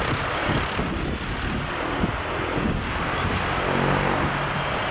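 Steady engine noise, a dense rushing drone, with a low steady hum coming in about halfway through.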